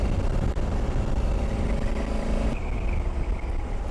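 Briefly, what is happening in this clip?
Motorcycle engine running at road speed, heard from the rider's seat with heavy wind rush on the microphone.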